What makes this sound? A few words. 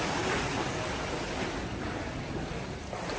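swimming splash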